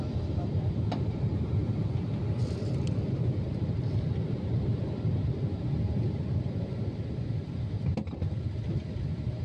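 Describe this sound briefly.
Cabin noise of a Boeing 787-8 Dreamliner climbing after takeoff: a steady low rumble of engines and rushing air that eases off gradually.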